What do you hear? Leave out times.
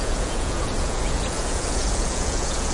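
Ocean surf breaking and washing onto the beach as a steady wash of noise, with wind rumbling on the microphone.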